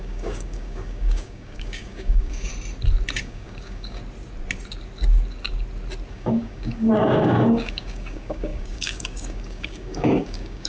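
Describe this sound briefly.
Close-miked chewing and crunching of food.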